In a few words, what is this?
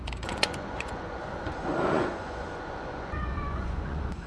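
cat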